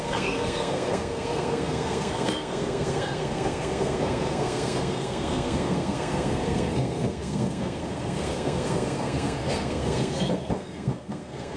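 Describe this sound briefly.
Siemens C651 metro train running at speed on elevated track, heard from inside the carriage: a steady rumble of wheels on the rails with a faint whine and occasional clicks.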